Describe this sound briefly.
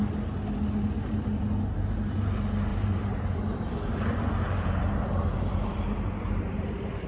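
Diesel engines of a small crawler dozer and a CAT 313C hydraulic excavator running under load as the dozer pushes soil and the excavator digs.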